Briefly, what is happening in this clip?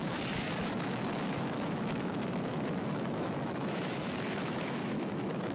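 Loud, steady rush of wind and road noise on the microphone of an iPhone carried on the outside of a moving car.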